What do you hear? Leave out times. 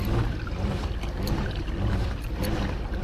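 Water swishing and lapping along the hull of a kayak moving through calm water, over a steady low rumble.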